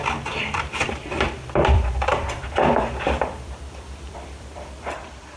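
Handling noise on a wooden worktable: two sharp knocks about a second apart, with light rustling and small clicks around them, then quieter.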